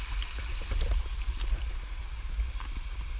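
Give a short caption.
Rumbling and knocking noise from a GoPro in its waterproof case as the wearer walks, with footsteps on loose shale and stones.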